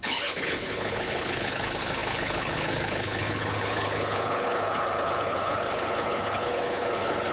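John Deere 110 TLB's three-cylinder diesel engine coming in abruptly just after the start, then running steadily while the tractor is moved into position.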